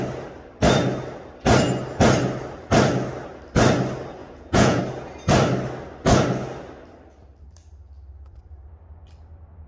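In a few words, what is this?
gunshot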